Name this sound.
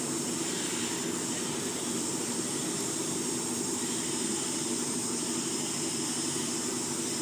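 drone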